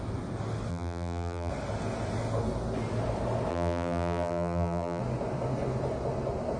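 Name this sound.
metro train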